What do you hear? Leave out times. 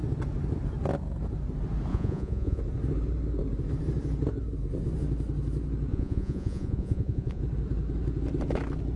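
Motorcycle riding along, its engine running under a steady low rumble of wind buffeting the helmet-mounted microphone.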